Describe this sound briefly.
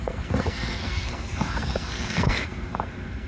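Handling noise.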